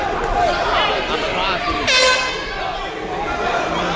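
A single loud horn blast about halfway through, starting suddenly and fading over about half a second: the signal for the end of a round in an amateur boxing ring. Crowd voices run underneath.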